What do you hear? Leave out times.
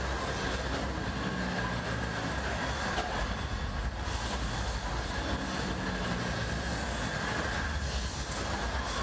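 Ride-film soundtrack of a roller coaster: a steady, loud rumble and clatter of cars running along the track.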